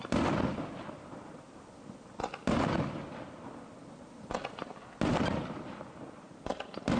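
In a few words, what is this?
fireworks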